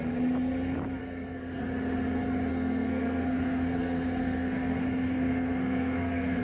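Passenger ferry's engines running with a steady drone, the deep hum rising slightly in pitch about half a second in, then holding steady.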